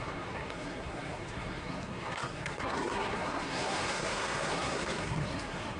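River water splashing against an inflatable raft as paddles stroke the water. A sharp knock comes about two seconds in, and a louder spell of splashing follows about a second and a half later.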